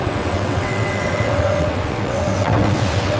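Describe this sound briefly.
Forklift and warehouse machinery.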